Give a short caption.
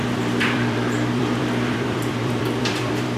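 Coin-operated clothes dryer running: a steady motor and blower hum over an even rush of air, with a few faint clicks.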